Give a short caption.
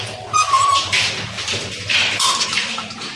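A hand caulking gun laying silicone sealant along a uPVC window frame.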